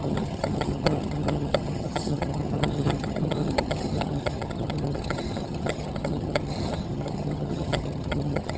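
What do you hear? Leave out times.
Wind rushing over a handcycle-mounted GoPro's microphone while the handcycle rolls along, with a constant fast ticking from the chain and drivetrain as the rider cranks.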